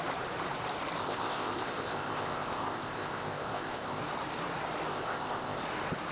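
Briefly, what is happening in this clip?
Creek water rushing steadily over a small log step and churning into the pool below.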